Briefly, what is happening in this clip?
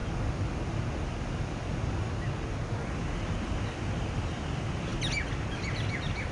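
Water spilling over a small concrete weir into a pond, a steady rushing splash.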